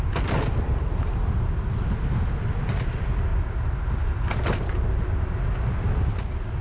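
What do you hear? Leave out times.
Wind buffeting the microphone of a bicycle-mounted camera while riding, a steady low rumble.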